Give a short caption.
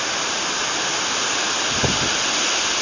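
A small waterfall on a rocky woodland stream, water splashing and rushing steadily over the stones.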